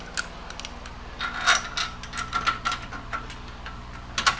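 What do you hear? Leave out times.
Small metal hardware clicking and clinking in short clusters as a BoatBuckle retractable tie-down is fitted with a bolt, washer and lock nut to a steel trailer frame. The clinks come in three groups.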